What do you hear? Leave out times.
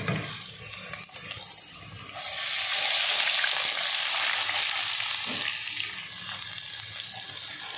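Ginger-garlic paste and cumin seeds sizzling in hot oil in a wok as they are stirred with a spatula.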